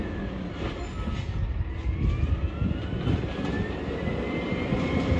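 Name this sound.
garbage truck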